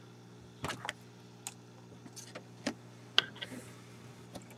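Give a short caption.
A faint, steady low hum with light clicks and taps scattered irregularly over it.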